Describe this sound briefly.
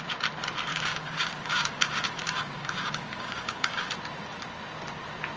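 Fingers fitting a clock hand onto the brass hand shaft of a quartz clock movement: irregular small clicks and scratches of metal on the plastic case and shaft.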